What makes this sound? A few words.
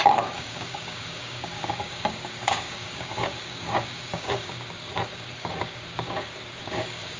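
can opener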